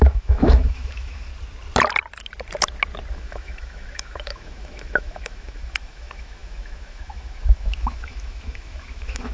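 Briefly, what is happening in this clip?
Wind buffeting the microphone in a steady low rumble, with several sharp knocks and clatters from carried gear: a plastic bucket, a wooden board and a metal tool. A small rocky stream runs underneath.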